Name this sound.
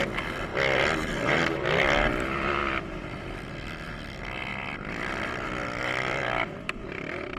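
motorcycle engine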